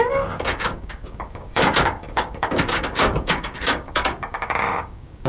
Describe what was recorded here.
Second of my three favourite doors. Creaky hinges of a large metal door recorded with two AKG C 411 contact microphones placed on different parts of the door near the hinges Creaky hinges of a large metal door recorded with two AKG C 411 contact microphones placed on different parts of the door near the hinges and a Sound Devices 702 Field recorder